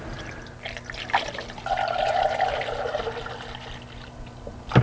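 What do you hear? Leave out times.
Antifreeze poured from a jug through a funnel into an engine block, a faint trickling pour.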